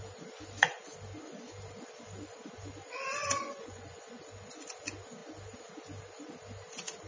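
A cat meows once, a short rising-and-falling call about halfway through. A few sharp snaps and clicks come from curly parsley sprigs being pinched off their stems by hand.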